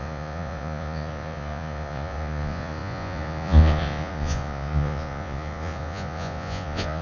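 Autocar ACX front-loader garbage truck's engine running steadily. A loud thump comes about four seconds in, followed by several sharp metallic clanks.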